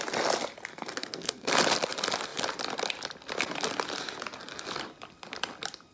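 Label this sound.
plastic packet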